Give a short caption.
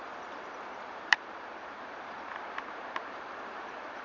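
Steady rush of the Köprüçay river flowing strongly with its winter flow.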